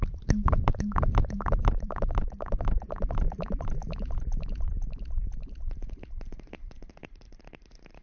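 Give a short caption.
Close-microphone ASMR crackling and rustling: a dense stream of fine crackles with a deep rumble from handling right at the microphone.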